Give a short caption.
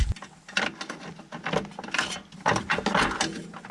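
Irregular clicks and rattles of hand-tool work under a car's rear wheel arch: small nuts being undone and a plastic underbody cover being worked loose.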